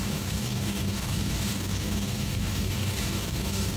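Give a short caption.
Chicken wings sizzling as they fry and brown in a pan, stirred with a metal utensil that scrapes and clicks against the pan now and then.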